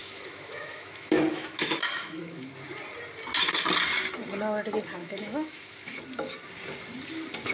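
Wooden spatula stirring and scraping chopped onion, capsicum and freshly added spice powders around a hot kadai, over a light sizzle of frying. Two louder bursts of scraping and knocking come about a second in and around three and a half seconds in.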